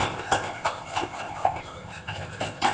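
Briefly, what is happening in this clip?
Wire whisk beating and scraping around the inside of a stainless steel saucepan, a rapid, continuous clinking as a powdered caramel pudding mix and water are whisked hard to keep it from clumping.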